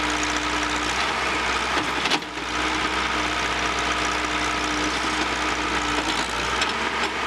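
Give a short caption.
Heavy diesel machinery running steadily: a ten-wheel dump truck tipping its raised bed and an excavator working beside it.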